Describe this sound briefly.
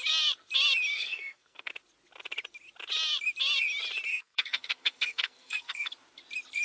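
Common teal calling: many short, high-pitched calls in quick succession, with a few brief pauses between runs.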